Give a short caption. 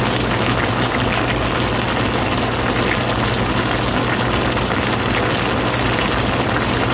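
A coconut-milk stew of squash, eggplant and green beans simmering in a frying pan: steady bubbling with many small pops and crackles, over a low steady hum.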